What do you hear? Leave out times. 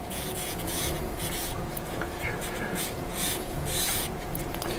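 Drawing pencil scratching over paper in an irregular run of short, quick strokes, faint and hissy.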